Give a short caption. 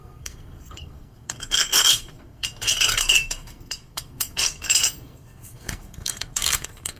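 Metal clinking and scraping as a power transformer is mounted on a steel radio chassis.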